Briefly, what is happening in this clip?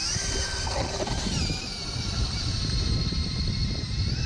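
Cordless drill driving an ice auger through lake ice. The motor whines steadily over the rumble of the auger cutting, its pitch rising and dipping a few times as the load changes.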